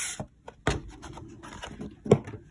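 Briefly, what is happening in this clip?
Fingers scraping and sliding a flat paper scratch-off lottery ticket on a wooden tabletop while trying to lift it. The sound is a series of short scrapes and rubs, with a few sharp taps.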